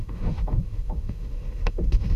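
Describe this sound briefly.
Water slapping and lapping against the plastic hull of a kayak, over a steady low rumble, with frequent short sharp slaps and knocks.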